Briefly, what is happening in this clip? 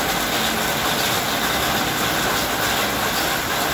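Heavy rain pouring steadily onto a flooded street and parked cars.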